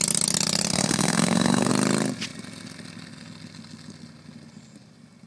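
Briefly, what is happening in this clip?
Harley-Davidson V-twin motorcycle engine running with a steady drone.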